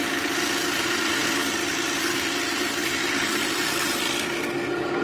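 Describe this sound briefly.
Drill press motor running with a steady hum while a Forstner bit bores a flat-bottomed hole into multiplex plywood.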